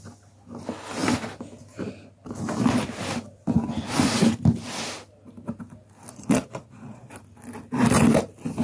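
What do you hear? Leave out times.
A corrugated cardboard shipping box handled by hand: irregular short scraping, rubbing and tearing sounds as it is gripped, turned over and its tape worked at.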